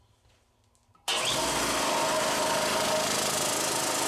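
Small PrimeAir electric air compressor switched on about a second in and running steadily and loudly, its motor and pump charging the tank. It is being run to test a newly replaced one-way check valve.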